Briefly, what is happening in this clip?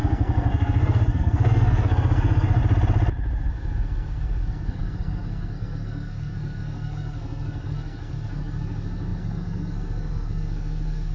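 Motorcycle engine running under way, a steady low hum mixed with wind on the microphone.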